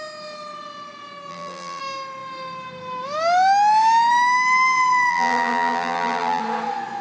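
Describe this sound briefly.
Fire engine siren wailing.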